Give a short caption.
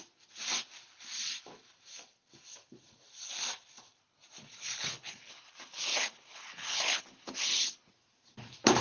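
A hand rubbing and pressing self-adhesive flexible plastic quarter-round trim down along its length, a run of rubbing strokes.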